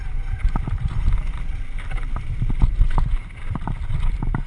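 Mountain bike rolling fast down a dirt trail: low tyre rumble and wind buffeting the microphone, with a steady patter of sharp rattles and knocks as the bike runs over bumps.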